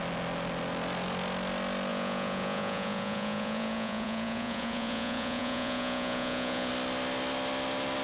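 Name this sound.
motorcycle engine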